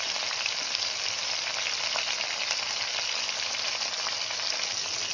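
Semolina-coated prawns deep-frying in hot oil in a wok: a steady sizzle with small scattered crackles.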